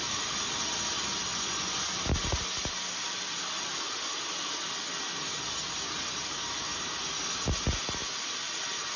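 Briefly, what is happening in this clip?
Band sawmill blade ripping through a beam of old, very hard coconut timber: a steady rushing sound.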